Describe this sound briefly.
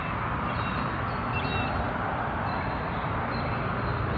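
Waterside outdoor ambience.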